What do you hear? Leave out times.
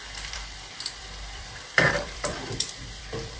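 Hot frying oil sizzling faintly and steadily in a deep-fry pan.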